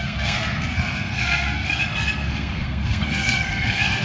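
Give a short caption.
A large roosting flock of little corellas calling all together: a dense, continuous chorus of many overlapping high screeches.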